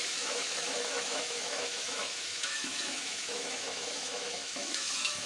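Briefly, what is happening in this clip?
Hot oil sizzling steadily in a metal cooking pot as whole spices fry in it with browned onions, stirred with a metal spoon.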